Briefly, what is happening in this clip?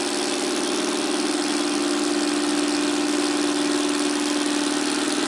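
CNC router spindle motor running at very low speed, turning a roll of aluminium foil against a rotary cutter blade.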